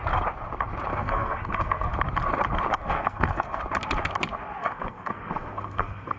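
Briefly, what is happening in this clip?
Quick running footsteps mixed with many sharp clicks and knocks.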